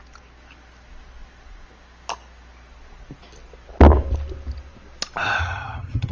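Table-side eating sounds: a few faint clicks, then one heavy thump about three and a half seconds in, the loudest sound here. Near the end a short wordless vocal sound from the eater.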